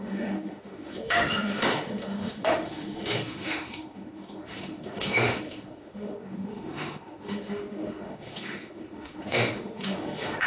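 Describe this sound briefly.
Chopped vegetables being tipped from a steel plate into a stainless-steel mixer-grinder jar: scattered light clinks and scrapes of steel on steel.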